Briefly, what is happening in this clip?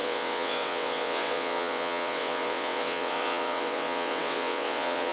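Steady machinery noise from an animal-feed pellet bag packing line.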